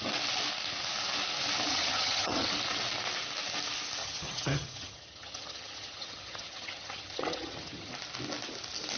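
Chopped onions sizzling in hot groundnut oil in a stainless steel kadai, stirred with a perforated steel ladle that clicks against the pan a few times. The sizzle gets quieter about halfway through.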